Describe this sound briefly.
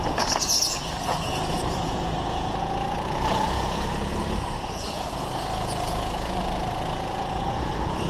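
Go-kart engine running hard through laps, its pitch climbing as it accelerates and dropping each time the throttle comes off for a corner.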